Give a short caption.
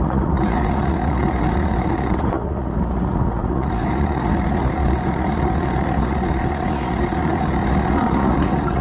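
Steady rumble of road and wind noise picked up by a handlebar-mounted Cycliq bike camera on a moving bicycle.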